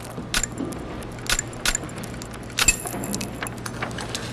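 Scattered, irregular clicks and short metallic rattles of press photographers' cameras and flashbulbs in a hushed hearing room, over a faint low hum.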